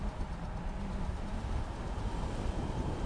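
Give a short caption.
Wind rush and tyre noise from riding a Goat Power Power Goat V2 electric moped at speed.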